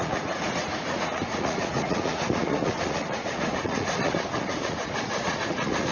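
Narrow-gauge train hauled by steam locomotive No. 346 rolling along the track: a steady rumble of wheels on rail with irregular clanks and knocks.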